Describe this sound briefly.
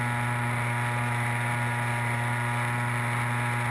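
O.S. 1.60FX two-stroke glow engine of a large RC airplane running in flight, heard from the tail along with the rush of air over the airframe.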